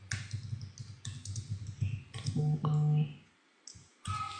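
Computer keyboard keystrokes clicking as a short phrase is typed, in a run of separate taps. A brief low hum comes in the middle.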